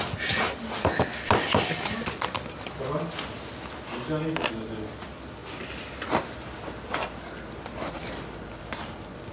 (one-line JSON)
{"title": "Atelier d'horticulture, collège de Saint-Estève, Pyrénées-Orientales, France - Atelier d'horticulture, ambiance 2", "date": "2011-03-17 15:06:00", "description": "Preneur de son : Arnaud", "latitude": "42.71", "longitude": "2.84", "altitude": "46", "timezone": "Europe/Paris"}